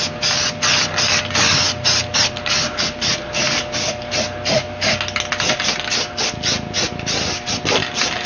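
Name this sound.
spray paint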